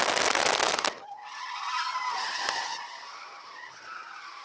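Ford AU Falcon's tyres squealing through a drift, heard from inside the cabin. The squeal wavers in pitch and is strongest a couple of seconds in, then eases off. It follows a loud rushing noise in the first second.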